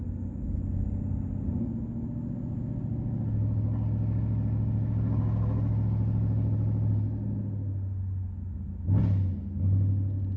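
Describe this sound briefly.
2020 Ford Mustang GT's 5.0-litre V8 idling steadily through a straight-piped MBRP cat-back exhaust.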